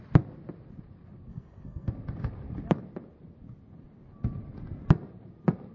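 Aerial fireworks shells bursting overhead: a run of about a dozen sharp bangs at uneven intervals, some close together in quick clusters, with a low rumble between them.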